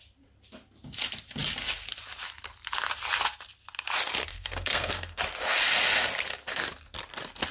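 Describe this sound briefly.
Thin plastic bags crinkling and tearing as they are handled and emptied by hand, in several long bursts after a quieter start of faint ticks.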